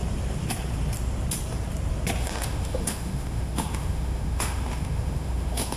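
Short, sharp clicks and ticks, about one a second and uneven, from a hand digging tool striking soil and small stones while planting sweet potato cuttings, over a faint steady high hiss.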